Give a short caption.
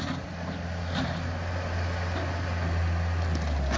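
Bobcat 773 skid steer loader's diesel engine running steadily as the machine drives and turns, its pitch shifting a couple of times as it is worked. Scattered clicks and knocks, typical of gravel under the tyres, sound over the engine.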